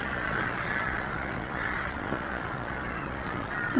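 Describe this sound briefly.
Continuous chatter of a large flock of birds calling all at once, with crow-like calls.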